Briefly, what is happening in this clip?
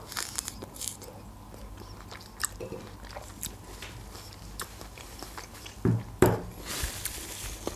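Mouth sounds of biting into and chewing fresh orange segments: a steady run of small sharp clicks.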